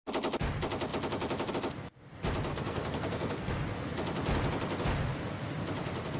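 Machine-gun fire bursting in suddenly, a rapid even rattle of about nine shots a second, then a brief break and more continuous firing noise with scattered heavier hits.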